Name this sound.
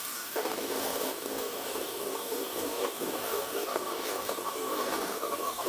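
hand mixer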